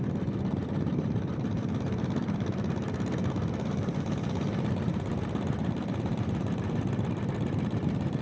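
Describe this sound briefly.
John Deere 40's two-cylinder engine running steadily under load as it drags a tractor-pulling sled at a crawl, with another tractor engine running behind it.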